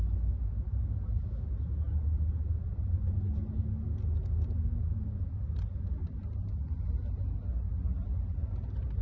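Steady low rumble of a coach's engine and running gear, heard inside the passenger cabin. A few faint clicks sound over it.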